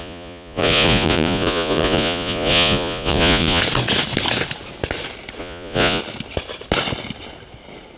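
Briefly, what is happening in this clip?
Shotguns firing from several guns: scattered single shots, some sharp and near, others distant and crackling.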